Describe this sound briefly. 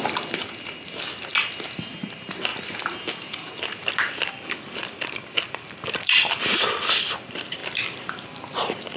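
A person eating close to the microphone: chewing and biting, with scattered wet mouth clicks.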